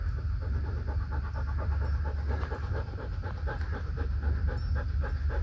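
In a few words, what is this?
dog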